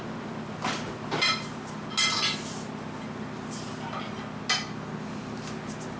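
Ceramic plates and dishes clinking against each other and the rack as they are lifted out of a dishwasher: about five separate clinks, two of them ringing briefly.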